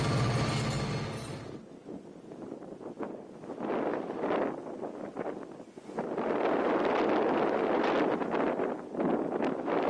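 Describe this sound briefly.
EMD diesel locomotives passing at close range with their engines running loud, while the lead unit's air horn sounds for the grade crossing.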